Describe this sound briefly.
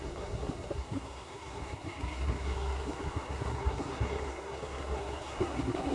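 Low, steady rumble of a distant Alsthom diesel-electric locomotive running as it brings a passenger train round a curve toward the microphone.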